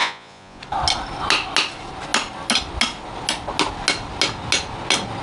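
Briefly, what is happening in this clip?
A hand hammer striking red-hot steel on a post anvil.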